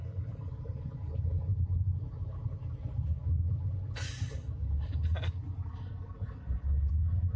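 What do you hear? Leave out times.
Low rumble from a car driving simulator as it is driven, swelling louder several times.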